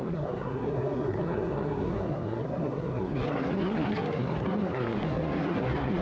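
Low, steady drone of heavy bomber engines, joined about three seconds in by a louder, rougher rumble of bombs exploding.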